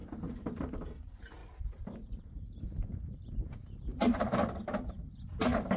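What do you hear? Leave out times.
Rocks thrown by hand, one after another, landing in a tractor's trailer.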